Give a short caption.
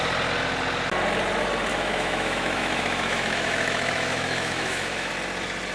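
Compact John Deere tractor's diesel engine running as it carries a log on loader pallet forks, the revs rising and falling a few times.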